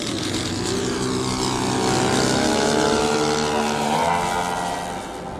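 Piston-engined propeller planes, a twin-engine F7F Tigercat with a P-51, flying a low pass. The engine drone swells to a peak about two to three seconds in and then fades, its pitch gliding as the planes go by.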